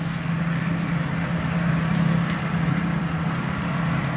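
A steady low hum with an even hiss under it, holding level throughout, with a few faint clicks.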